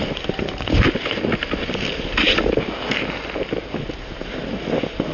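Skis, ski boots and poles scraping and crunching in snow, with irregular sharp knocks and clicks, over faint wind noise on the microphone.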